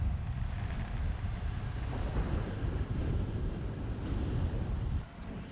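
Wind rushing over the microphone of an action camera on a moving road bike, a steady low buffeting. It drops suddenly to a quieter rush about four and a half seconds in.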